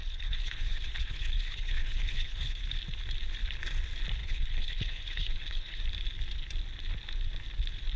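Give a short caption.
GT Outpost Trail mountain bike's tyres rolling over a gravel and leaf-strewn forest track: a steady crackling hiss. Wind rumbles low on the chest-mounted action camera's microphone.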